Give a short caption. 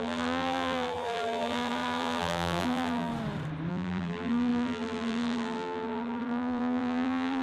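Toyota Yaris WRC rally car's 1.6-litre turbocharged four-cylinder engine at high revs, passing at speed on a loose gravel road. The revs drop and climb again many times as it shifts gear and lifts for corners, with tyres and gravel hissing underneath.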